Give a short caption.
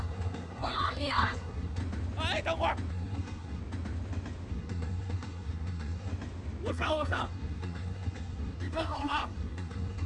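Steady low rumble of a moving passenger train, running without a break under the dialogue.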